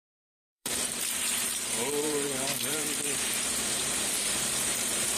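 Water spraying and splashing from a homemade tube cleaner, a 3/8-inch ACR copper tube with a brush and holes at its tip fed from a water line, as it is worked into the tubes of a chiller absorber. It starts about half a second in and runs steadily.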